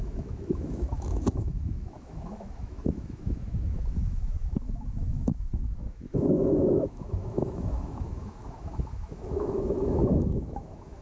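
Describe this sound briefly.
Muffled underwater noise picked up by a submerged camera: deep, uneven rumbling of water moving around it as the snorkeller swims and reaches for the bottom, with a few sharp knocks.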